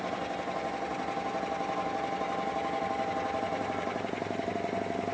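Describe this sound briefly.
Belt-driven single-piston air compressor with a 1 HP single-phase electric motor running steadily: a fast, even pumping of the piston over the motor's hum.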